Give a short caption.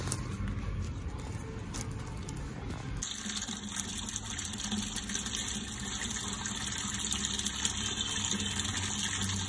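Filtered rainwater pouring from a PVC inlet pipe into an underground storage tank, splashing steadily onto the water surface.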